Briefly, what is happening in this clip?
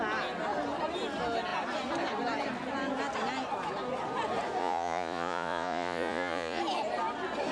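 Many people chattering at once: a steady, fairly loud babble of overlapping voices, none standing out clearly.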